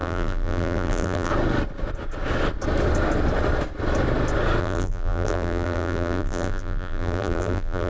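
Hero XPulse 200 4V's single-cylinder engine running at low speed in first gear while the motorcycle creeps down a steep, rough road, a steady low rumble with road clatter. The sound cuts out briefly many times, every second or so.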